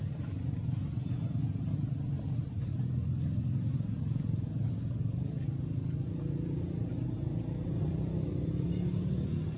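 A steady low rumble of a running engine.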